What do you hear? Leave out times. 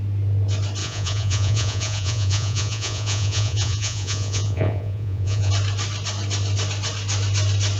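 A carrot rubbed back and forth on a flat stainless-steel hand grater.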